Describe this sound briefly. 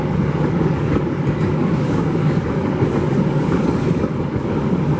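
Passenger train passing close by on the rails.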